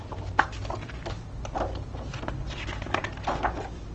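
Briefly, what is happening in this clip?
Soft, scattered rustling and light taps of paper comics, posters and glossy sleeves being handled and laid down, over a low steady hum.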